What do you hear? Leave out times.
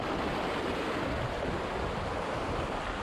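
Steady rush of a small, flood-swollen creek's muddy whitewater pouring over rocks, heard from a paddleboard riding down the rapids, swelling and easing in waves.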